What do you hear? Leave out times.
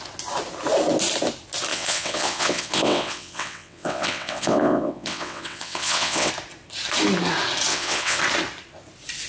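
Irregular crinkling, rustling and knocking as a potted houseplant in its small pot is handled.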